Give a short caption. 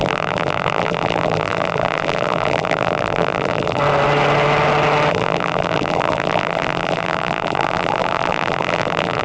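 Vintage rear-engine racing kart's engine heard on board at race speed. Its pitch climbs along the straights and drops back as the kart slows for corners, several times over.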